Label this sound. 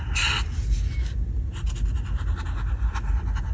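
marker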